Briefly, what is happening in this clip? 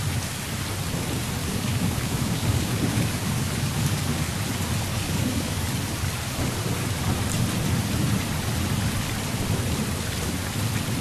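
Heavy rain falling steadily.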